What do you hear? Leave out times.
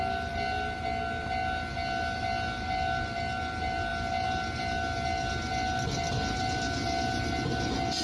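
Japanese level-crossing warning alarm ringing steadily in a regular repeating tone.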